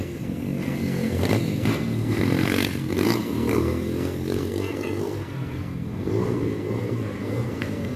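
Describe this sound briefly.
Street traffic with car engines running close by, a taxi's engine passing right beside the microphone.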